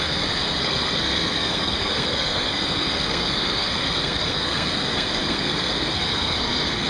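Powerful waterfall plunging into a narrow rock gorge close by: a steady rush of crashing water that does not let up.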